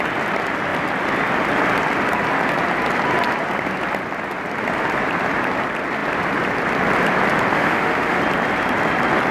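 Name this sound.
crowd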